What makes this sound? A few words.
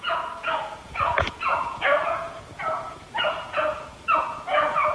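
dog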